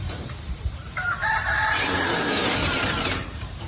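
A rooster crowing once. The crow starts about a second in, is loudest in the middle and lasts about two seconds.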